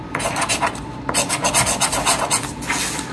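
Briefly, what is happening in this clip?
A coin scraping the coating off a scratch-off lottery ticket: two separate strokes.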